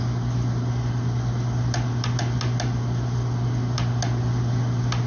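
Scattered sharp clicks from a laptop being operated as its document is scrolled: a quick run of five about halfway through, then three more spaced out near the end, over a steady low hum.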